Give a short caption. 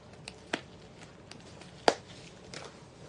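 Handling noise as handbags are moved about at the counter: a scatter of light clicks and taps.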